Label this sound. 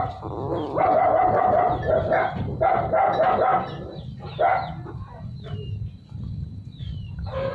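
dog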